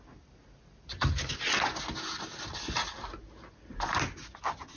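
Rustling and rubbing of paper instruction booklets being handled on a tabletop, in two spells: one about a second in and a shorter one near four seconds.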